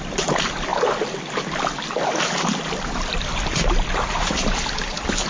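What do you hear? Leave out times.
Plastic fishing kayak's hull scraping and knocking over a shallow rocky creek bed.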